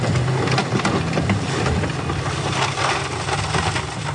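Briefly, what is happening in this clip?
A load of broken rock sliding out of a tipped dump truck bed and crashing onto a rock pile, a continuous clatter with many sharp knocks, over the steady running of a heavy diesel engine.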